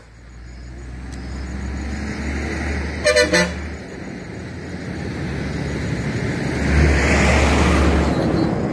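A vehicle horn gives three quick toots about three seconds in. Under it runs a steady low rumble, and a swell of road noise comes near the end.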